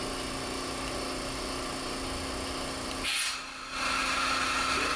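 Powermatic 3520 wood lathe running steadily with its vacuum chuck system as oil is wiped onto the turning bowl. About three seconds in there is a short burst of hiss and a brief drop in level, then a louder steady hiss with a whine.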